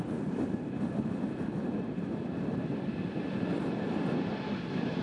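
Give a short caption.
Boeing 787-9 Dreamliner's twin turbofan engines at takeoff power through the takeoff roll and lift-off: a steady jet roar with a thin high whine.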